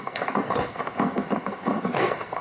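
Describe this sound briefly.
Scattered small clicks, taps and scrapes of a screwdriver pushed into the release slots of a wall outlet's push-in wire connections and the wires being worked free.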